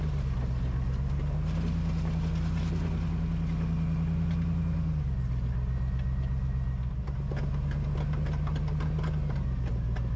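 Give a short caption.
Land Rover Discovery engine running under load while driving an off-road trail.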